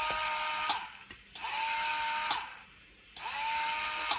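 Battery-powered toy police car running its drive motor in three short bursts of about a second each, a steady whir with a click as each burst starts and stops.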